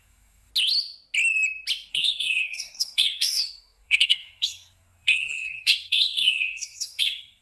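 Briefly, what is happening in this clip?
Orange-headed thrush singing.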